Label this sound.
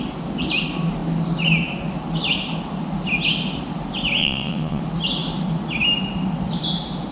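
bird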